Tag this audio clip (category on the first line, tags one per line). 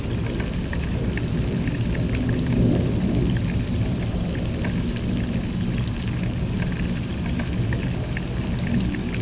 Soundscapes > Nature
phenological-recording
soundscape
sound-installation
alice-holt-forest
weather-data
artistic-intervention
raspberry-pi
data-to-sound
modified-soundscape
field-recording
nature
Dendrophone
natural-soundscape